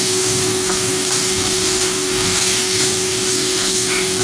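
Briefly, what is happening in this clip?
Diced salami sizzling as it fries in a little oil in a nonstick frying pan, stirred and pushed around with a spatula.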